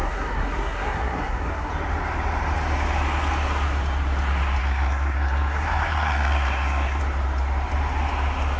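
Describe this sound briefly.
Cabin drone of a Volvo 940 Turbo on the move.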